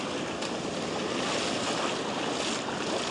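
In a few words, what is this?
ocean waves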